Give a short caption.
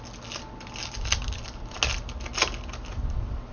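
Foil trading-card pack wrappers being torn open and crinkled by hand, in faint scattered bursts, with cards being handled between them.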